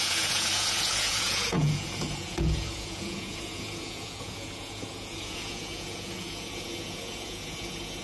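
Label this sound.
washing machine filling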